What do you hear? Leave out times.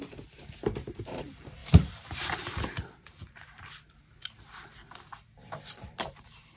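Sheets of scrapbook paper and photo prints being handled and slid across a cutting mat, rustling with scattered taps.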